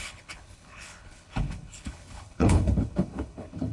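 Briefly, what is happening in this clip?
Irregular knocks, scrapes and clatters of a plastic vent cover being handled and pressed into a hole in a corrugated metal wall.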